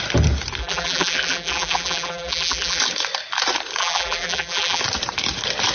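A foil hockey-card pack wrapper being torn open and crinkled by hand: a dense run of crackles, with a short lull a little past halfway through.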